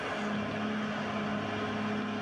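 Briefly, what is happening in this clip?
Caterpillar D6R XL bulldozer's diesel engine running steadily as the dozer works its blade through loose dirt.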